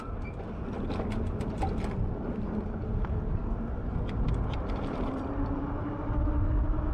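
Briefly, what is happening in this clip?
Riding noise from an e-bike in motion: a steady rumble of wind and tyres, with frequent light rattles and clicks and a low hum that shifts in pitch.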